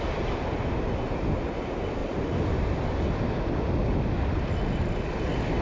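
Steady rush of wind buffeting the microphone over breaking ocean surf, a low, even roar.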